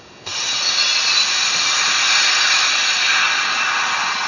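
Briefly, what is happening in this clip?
Small knocks and clicks of hands and an air chuck on a small tractor wheel's valve stem.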